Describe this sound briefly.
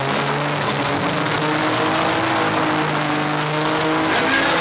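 Several demolition derby cars' engines revving hard together, their pitch rising and falling as the drivers rev and let off.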